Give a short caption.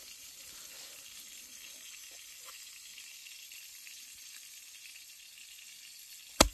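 Chicken breasts frying in oil in a cast-iron skillet.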